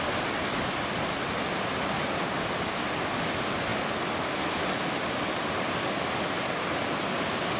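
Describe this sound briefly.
Rushing water running steadily, an even, unbroken noise that holds the same level throughout.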